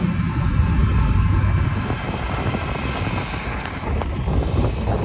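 Gusty wind buffeting the microphone over the steady running noise of a parked Boeing 737-200 on the ramp, with a few faint clicks near the end.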